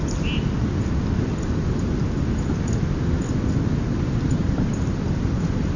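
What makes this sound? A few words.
birds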